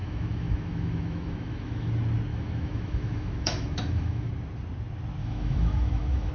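Steady low hum over an uneven rumble of background noise, with two sharp clicks in quick succession about three and a half seconds in.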